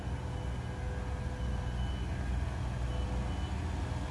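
Giant motorised retractable umbrellas unfolding: a steady low mechanical hum and rumble, with short high beeps coming and going.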